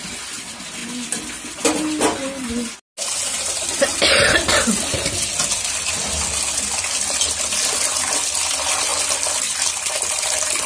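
Tap water running steadily into a stainless-steel bowl of boiled tripe pieces as they are rinsed, starting after a sudden cut about three seconds in. A short loud burst sounds about a second after the water starts.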